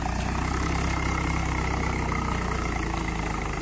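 Eicher 380 tractor's diesel engine running steadily under load, pulling a rotavator through flooded paddy mud.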